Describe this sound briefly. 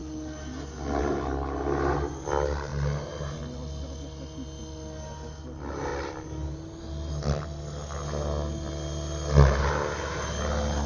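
Radio-controlled model helicopter flying aerobatics: a steady whine from its motor and rotors, with repeated swells of rotor-blade noise as it flips and turns.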